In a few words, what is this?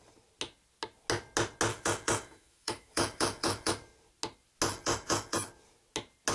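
hammer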